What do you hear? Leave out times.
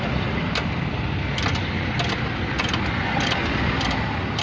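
Hand ratchet wrench clicking over and over as it works a bolt at the bottom of a car's rear shock absorber, loosening it for removal.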